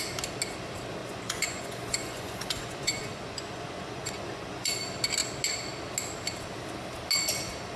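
Metal spoon clinking against a glass jar as sofrito is scooped out, a dozen or so sharp, ringing clinks at irregular moments, the loudest about five and seven and a half seconds in. A steady low rush runs underneath.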